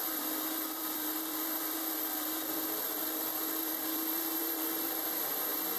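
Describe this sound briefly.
Electric drill in a drill stand running a hollow core bit slowly into a water-cooled fossil bone, a steady whine.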